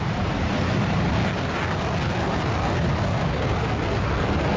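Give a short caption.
JASDF F-15J fighter jets taking off and climbing with afterburners lit.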